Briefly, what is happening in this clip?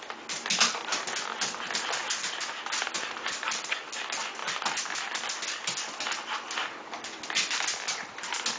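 Dog's claws clicking and scrabbling rapidly and unevenly on a tile floor as it spins and lunges after a spot of light.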